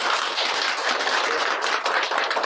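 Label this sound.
applause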